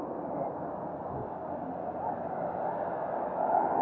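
Muffled outdoor street ambience: a steady low hum of traffic and surroundings, growing a little louder near the end.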